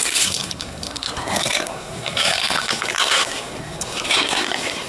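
A whole langoustine's shell crunching and crackling as it is bitten and chewed. The crunching comes in several spells, at the start, loudest about two and a half seconds in, and again about four and a half seconds in.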